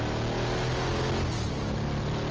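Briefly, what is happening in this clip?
Twin-turbo 347 cubic-inch Ford Windsor V8 of a Mazda FD RX7 race car, heard from inside the cabin, pulling hard under acceleration on a first run on low boost (7 psi) with mufflers fitted.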